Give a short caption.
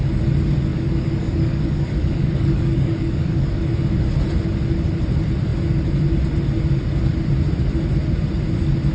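Jet airliner cabin noise while taxiing: a steady low rumble of the idling engines and rolling wheels with a steady droning hum.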